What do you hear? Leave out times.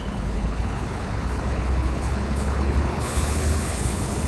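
Loud city street traffic: vehicle engines running and passing, with a strong low rumble.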